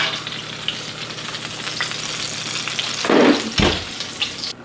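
Sliced steak and butter sizzling on a hot ceramic plate just pulled from under the oven broiler, with a steady hiss. About three and a half seconds in, the oven door knocks shut with a deep thud, and the sizzling cuts off suddenly near the end.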